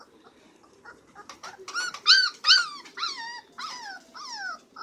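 Puppies in a litter yelping and whining during rough play: a run of about seven high cries, loudest a couple of seconds in, the later ones sliding down in pitch.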